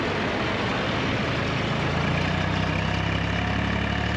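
Old farm tractor engine idling steadily. About two seconds in, a deeper, steady engine drone joins it and holds.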